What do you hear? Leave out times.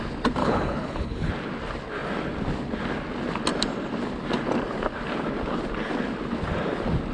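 Pivot Trail 429 mountain bike ridden over rocky dirt singletrack: tyres crunching on dirt and stones and the bike rattling and clicking over bumps, with wind on the microphone.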